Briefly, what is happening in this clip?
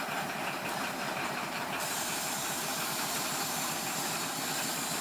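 Small diesel shunting locomotive's engine idling steadily with a rhythmic knock.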